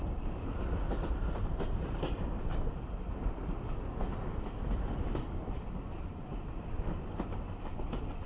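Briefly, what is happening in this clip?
Diesel-hauled passenger train, behind Class 45 locomotive 45 060, running at speed, heard from an open carriage window. A steady rumble is broken by scattered sharp clicks of the wheels going over rail joints.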